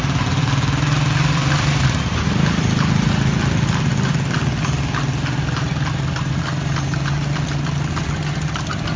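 Horse's hooves clip-clopping at a steady pace on a paved street, several evenly spaced hoofbeats a second, from a horse-drawn carriage. A steady low engine hum from traffic runs underneath.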